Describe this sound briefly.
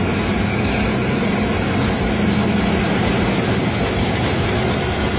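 Off-road 4x4 engines revving hard while driving through a deep, fast river, over the rush and splash of water.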